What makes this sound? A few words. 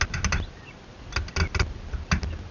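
hand tools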